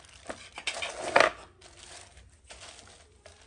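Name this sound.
plastic sheet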